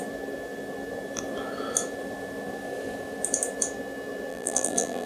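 Computer mouse buttons clicking as windows are moved and settings applied in a desktop interface: a few single sharp clicks early, then quick clusters of three or four near the end. A steady faint hum runs underneath.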